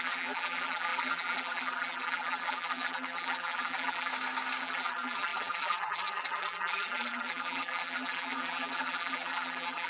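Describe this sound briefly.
A 1600-watt electric blender running at high speed, grinding dried turmeric pieces to powder in a small stainless steel jar: a continuous loud motor whir with a grinding hiss.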